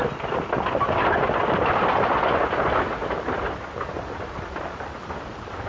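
Stagecoach and its horse team moving off: a dense clatter of hooves and wheels that is loudest about one and a half seconds in, then fades away.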